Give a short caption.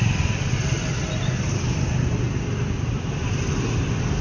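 Steady low rumble of slow street traffic, cars and motorcycles, with wind buffeting the microphone.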